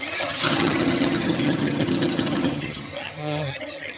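A NASCAR Cup car's V8 engine running close by for about two seconds with a steady, pulsing note, then dying away.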